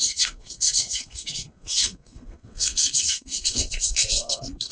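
Pens scratching on paper card in quick, irregular strokes as cards are drawn on and coloured in.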